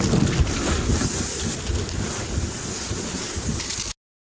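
Plastic kayak hull sliding fast down a snowy slope: a steady rushing scrape of snow under the boat, with wind buffeting the microphone. It cuts off abruptly about four seconds in.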